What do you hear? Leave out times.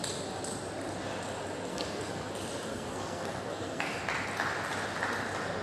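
Table tennis balls clicking off bats and tables in repeated rallies from several tables, over a steady murmur of voices.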